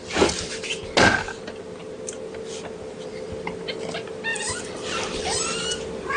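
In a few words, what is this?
kitten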